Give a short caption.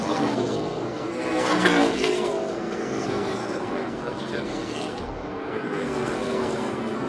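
A pack of NASCAR K&N Pro Series stock cars running at race speed, their V8 engines rising and falling again and again as the cars come past and pull away.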